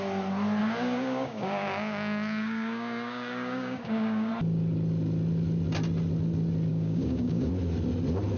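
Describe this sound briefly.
BMW E30 M3 Group A rally cars' 2.3-litre S14 four-cylinder engines at high revs, in three cuts. First a car accelerating with gear changes.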